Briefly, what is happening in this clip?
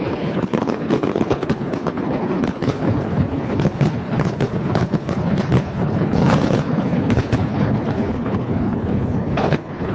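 Daytime aerial fireworks.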